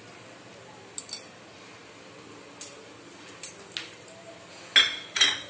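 Scattered light clicks and taps from pan and utensils on a gas stove while mustard oil heats in a non-stick frying pan, over a faint steady hiss; two sharper clicks come close together near the end.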